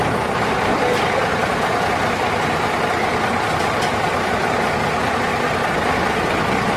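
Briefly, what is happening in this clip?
Small narrow-gauge diesel locomotive's engine running steadily as it moves slowly on the yard tracks, with a few faint clanks.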